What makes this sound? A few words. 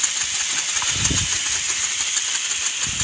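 flare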